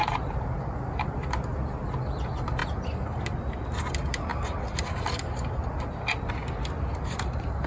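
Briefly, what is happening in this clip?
Scattered small clicks and scrapes of plastic parts knocking and rubbing as a satellite dish LNB is worked into its plastic mounting holder by hand, over a steady low rumble.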